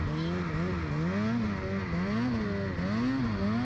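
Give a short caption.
Ski-Doo Freeride 850 Turbo snowmobile's two-stroke twin engine revving up and down again and again as it pushes through deep, heavy wet snow.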